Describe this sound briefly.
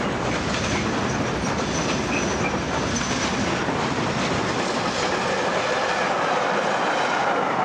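Freight train of covered wagons and tank wagons rolling past at close range, wheels clattering over the rail joints.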